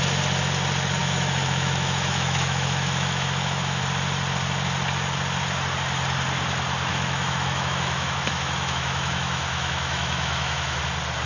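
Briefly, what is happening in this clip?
Small L1.20 tractor's engine running steadily as it pulls a rear-mounted rotary slasher mowing tall grass, growing fainter as it moves away.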